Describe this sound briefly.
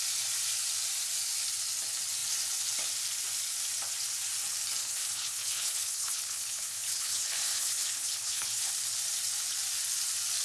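Tilapia pieces frying in hot mustard oil in a pan: a steady, high sizzle, with a few light knocks now and then.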